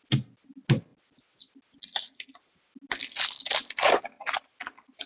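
Two soft knocks of cards being set down on a table, then a trading-card pack's foil wrapper crinkling and tearing as it is opened, loudest about three to four seconds in.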